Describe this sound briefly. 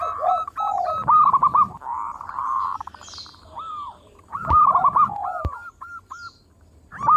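Zebra dove (perkutut) singing.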